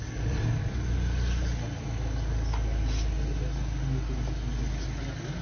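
A steady low rumble with a few faint clicks, and no clear speech.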